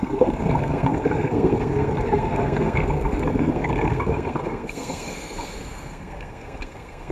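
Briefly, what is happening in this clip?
Scuba diver breathing through a regulator underwater.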